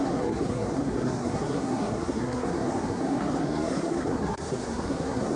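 Steady drone of a passenger ferry's diesel engines from the open deck, mixed with a rush of water along the hull. The level dips slightly about four and a half seconds in.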